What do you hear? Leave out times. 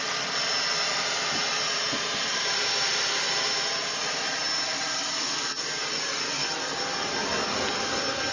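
Gulfstream G-IISP's jet turbine running: a loud, steady rushing hiss.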